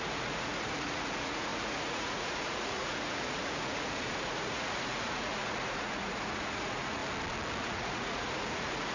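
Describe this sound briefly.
Yamaha YZF-R1 sport bike at road speed, heavy wind rushing over the on-board microphone, with the inline-four engine's note faintly underneath, drifting up and down as the revs change.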